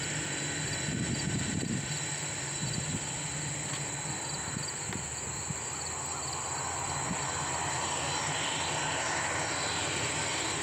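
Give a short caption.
T-1A Jayhawk's twin turbofan engines running at taxi power, a steady jet whine with a thin high tone.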